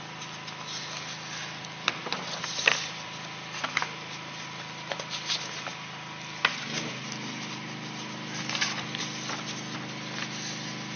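Soft rustling and scattered light clicks of paper notes being handled at a lectern, picked up faintly by the microphone over a steady low electrical hum, which grows a little fuller about six and a half seconds in.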